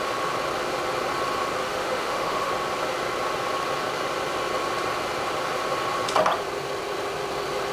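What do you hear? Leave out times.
Milling machine spindle running steadily, cutting into a stripped main-bearing-cap bolt hole in a cast-iron Chevrolet 4.3 V6 block, with a steady hum and whine.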